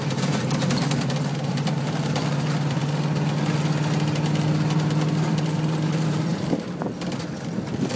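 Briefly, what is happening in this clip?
1980 Ford F-150 4x4 pickup's engine pulling steadily while driving a rutted dirt trail, heard from inside the cab over a constant rumble of tyres and road noise.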